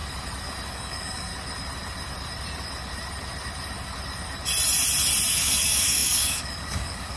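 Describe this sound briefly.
A standing passenger train's engine runs low and steady.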